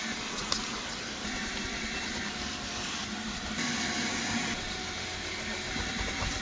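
Shop vacuum running steadily while its nozzle is worked over car carpet.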